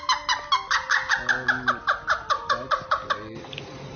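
A woman laughing hard, a rapid high-pitched ha-ha-ha at about five a second, that cuts off about three and a half seconds in.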